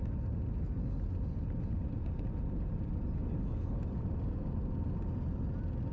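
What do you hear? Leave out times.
Cabin noise of an Airbus A320-family airliner on its takeoff roll and lift-off: engines at takeoff power give a loud, steady low rumble with a faint steady whine over it.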